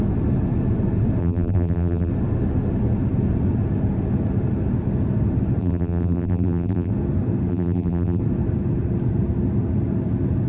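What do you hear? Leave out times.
Jet airliner cabin noise heard from a window seat: a steady rush of engine and airflow noise with a steady hum, unchanging throughout.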